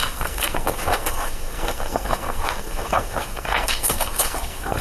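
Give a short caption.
Close-miked eating sounds of someone eating rice and curry with their fingers: chewing and wet mouth smacks, a run of irregular small clicks.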